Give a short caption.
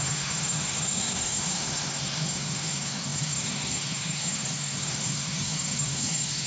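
Sikorsky VH-3D Sea King helicopter (Marine One) with its turbine engines running on the ground: a steady jet-like turbine noise with a thin, high whine over a low hum.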